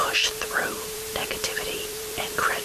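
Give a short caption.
A steady pure tone near 432 Hz held under a constant wash of noise, with a whispered voice coming in three spells of phrases.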